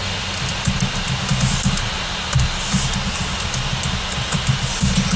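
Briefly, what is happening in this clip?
Light, irregular clicks of typing on a computer keyboard over a steady low rumble.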